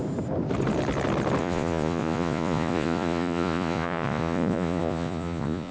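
Helicopter running steadily, its rotor beating in rapid pulses.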